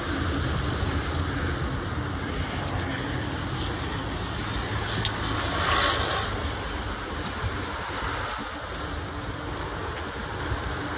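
Steady low rumble of distant motor vehicles.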